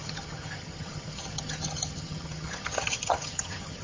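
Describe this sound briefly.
Durian husk being handled and pried apart by hand.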